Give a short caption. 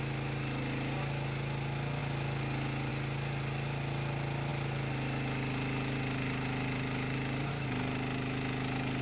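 QH12 mini excavator's engine running steadily while its grapple lifts and moves a tree trunk.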